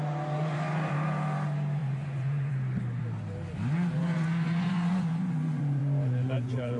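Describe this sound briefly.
Historic rally car engines revving hard through the corners, the pitch climbing under acceleration and falling away again and again as the drivers lift and change gear, with two cars running one after the other.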